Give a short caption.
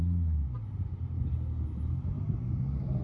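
Performance cars driving past one after the other with a loud, deep exhaust rumble.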